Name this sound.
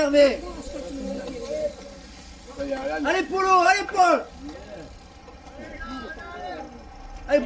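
spectator shouting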